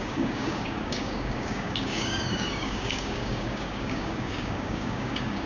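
Soft eating sounds: two people chewing and mixing rice and curry with their fingers, heard as scattered wet clicks and smacks. A brief high squeak that falls then rises in pitch comes a little before halfway.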